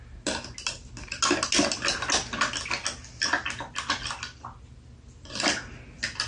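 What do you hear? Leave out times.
A paintbrush stirred and tapped in a cup of rinse water.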